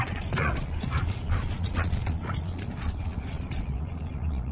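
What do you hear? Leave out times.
An Irish Terrier and a Kerry Blue Terrier playing.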